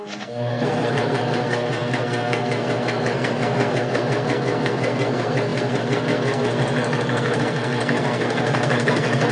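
Husqvarna Viking Huskylock s25 serger running steadily on a four-thread overlock stitch, sewing a test seam on a fabric swatch right after threading. It comes up to speed about half a second in and keeps a rapid, even stitching rhythm.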